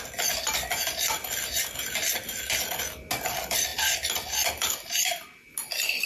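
A spoon stirring a sauce of sugar, dark soy sauce, soy sauce and oyster sauce in a bowl, with many small irregular clinks and scrapes against the bowl, to dissolve the sugar. The stirring stops about five seconds in.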